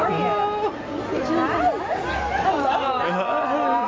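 Several people talking at once: overlapping voices and chatter.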